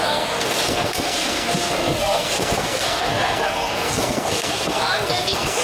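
Echoing din of a busy indoor trampoline park: many overlapping voices with repeated thuds of people bouncing and landing on trampolines.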